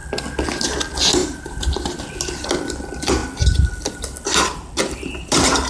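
A cardboard parcel wrapped in plastic and packing tape being handled and pried at: a handful of sharp crinkles and taps, the loudest about four and a half and five and a half seconds in.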